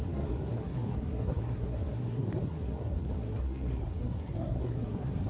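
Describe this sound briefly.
Turboprop airliner's engines and propellers at takeoff power, heard from inside the cabin: a loud steady drone with a deep hum, through the takeoff roll and climb-out.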